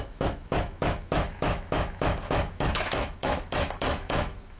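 A hammer tapping a small steel wedge into the top of a new wooden handle in a lump hammer's head: quick, even blows, about three or four a second.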